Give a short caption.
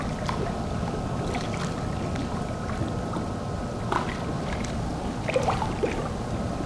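A hooked fish splashing and thrashing at the surface as it is played on the line, over a steady rush of churning pond water.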